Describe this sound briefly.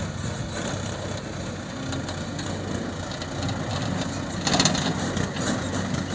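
Diesel engines of a JCB 3DX backhoe loader and a Mahindra tractor running steadily while the backhoe digs sand.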